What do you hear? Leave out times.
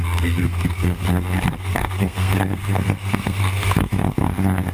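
Engine of a small winged dirt-track sprint car heard onboard at race speed: a loud, steady drone that barely changes pitch, with frequent short crackles over it.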